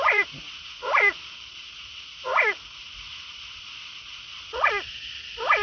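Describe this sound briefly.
Male see-see partridge calling.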